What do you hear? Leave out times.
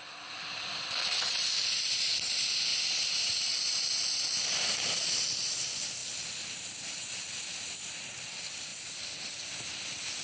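Sparklers burning with a loud fizzing hiss that swells and eases.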